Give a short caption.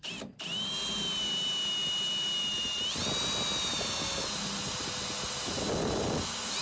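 Cordless drill boring a hole into the steel B-pillar of a 1955 Chevy.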